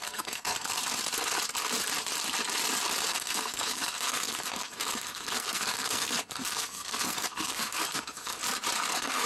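Brown kraft-paper mailer bag being crumpled and torn open by hand: a dense crackling paper rustle with many sharp crinkles.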